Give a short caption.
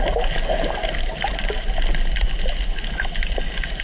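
Underwater sound picked up by a camera held below the surface over a coral reef: a gurgling, bubbling water hiss with many scattered sharp clicks and crackles.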